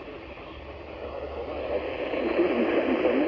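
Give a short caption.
Static hiss from the speaker of a handheld Eton-made L.L.Bean emergency weather radio, with no station audio coming through.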